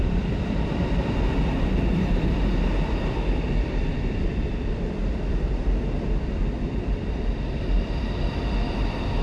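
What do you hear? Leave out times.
Fuxing CR400AF-family high-speed electric multiple unit passing close by: a steady, loud rolling rumble of wheels on rail with a faint high whine over it.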